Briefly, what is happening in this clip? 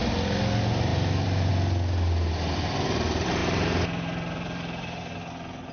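Auto-rickshaw (tumtum) engine running as it passes close by.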